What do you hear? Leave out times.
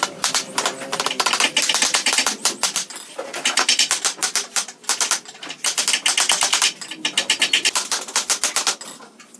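Hammer tapping along the top rail of a wooden slatted panel, knocking the rail down onto the slats.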